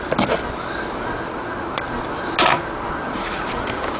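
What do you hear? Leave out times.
Handling noise: about nine sharp clicks and knocks at irregular intervals.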